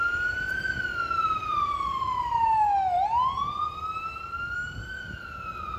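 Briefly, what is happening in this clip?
An emergency vehicle's siren wailing.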